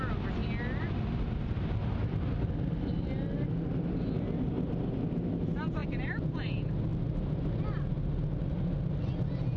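Steady low rumble inside a car as it rolls out of an automatic car wash and onto the lot, with brief children's voices now and then.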